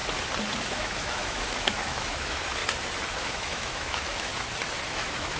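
Steady rain falling, an even hiss with a few sharper drop ticks, the clearest about one and a half seconds in.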